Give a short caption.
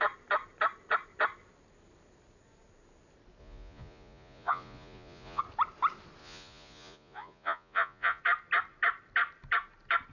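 Turkey yelping.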